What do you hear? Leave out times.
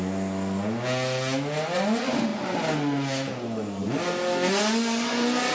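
Ford Fiesta WRC rally car's turbocharged 1.6-litre four-cylinder engine revving hard during donuts and wheel spins.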